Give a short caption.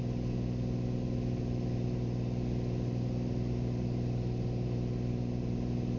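Single-engine Piper light aircraft's engine and propeller droning steadily in flight, heard inside the cockpit as a constant low hum with no change in pitch.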